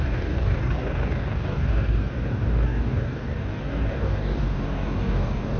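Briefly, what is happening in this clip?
Street traffic: motor vehicle engines running close by with a steady low rumble, under general city street noise.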